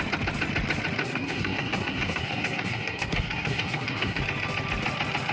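Fishing boat's engine running steadily, with a rapid, even knocking beat over a low rumble.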